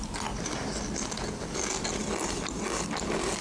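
Paprika potato chips being bitten and chewed close to a clip-on microphone: a string of irregular crisp crunches.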